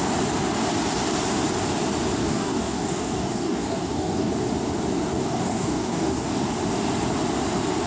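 Ocean surf washing up a sandy beach: a steady, unbroken rush of waves, heaviest in the low rumble.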